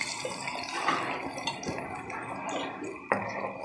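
Wet ground green masala paste poured into hot oil in a pan, sizzling and bubbling quietly as it hits the oil, with one sharp click near the end.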